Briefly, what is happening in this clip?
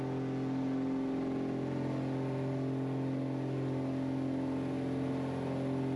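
Engines of a small twin-engine propeller aircraft, heard from inside the cabin, giving a loud, steady drone.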